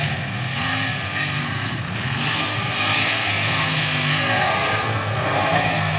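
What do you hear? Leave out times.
Mega truck engines revving hard on a dirt race run.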